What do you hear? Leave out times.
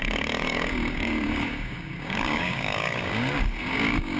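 TM MX450Fi 450cc four-stroke single-cylinder motocross engine at race pace, revving up and dropping back again and again as the bike is ridden through corners and straights, heard from the rider's helmet camera.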